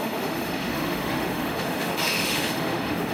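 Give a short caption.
Double-stack container train rolling past: a steady rumble of steel wheels on rail with faint wheel squeal and a few clicks.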